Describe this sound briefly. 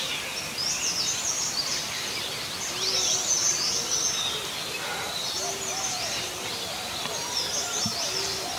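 Forest bird chorus: many small birds chirping and calling.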